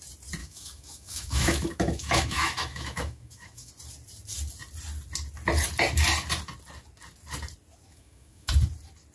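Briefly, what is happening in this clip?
A kitchen knife cutting between the bones of a rack of cooked pork ribs, scraping and knocking on a wooden cutting board.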